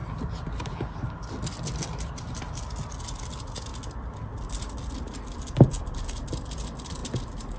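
Kittens' claws scratching and scrabbling on a crocheted yarn basket as they tussle, with soft rustling and one dull thump about five and a half seconds in.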